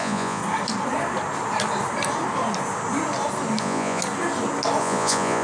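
A berry blue jelly bean being chewed with the mouth closed: quiet wet chewing with scattered sharp mouth clicks, about one a second, over low room noise.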